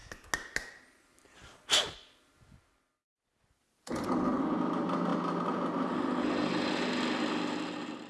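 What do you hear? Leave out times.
Light metal clicks and knocks of a lathe chuck key and a small machined steel fitting being handled.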